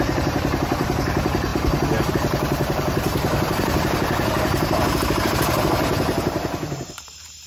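Small boat's outboard motor running steadily with a fast, even pulsing beat, dropping away about six and a half seconds in.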